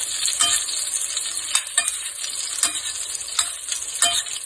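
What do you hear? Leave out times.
Steak frying in foaming butter with thyme and garlic in a stainless steel pan: a faint, steady high sizzle with scattered small pops.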